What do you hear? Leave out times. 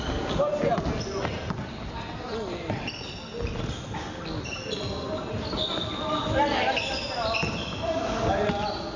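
Indoor basketball play on a wooden court: a basketball bouncing off the floor, sneakers squeaking in short, high chirps, and players calling out, all echoing in a large gym hall.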